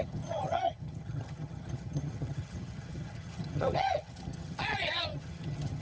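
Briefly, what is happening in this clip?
A group of horses moving off across dry ground, their hoofbeats under a steady low rumble of wind on the microphone.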